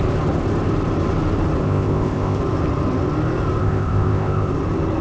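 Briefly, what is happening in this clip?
Dirt late model race cars' V8 engines running hard on the track, their pitch rising and falling repeatedly.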